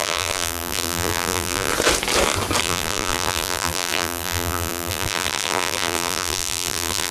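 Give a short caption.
Clear cellophane wrap being torn and peeled off a cigar box, crinkling irregularly, with sharper crackles now and then.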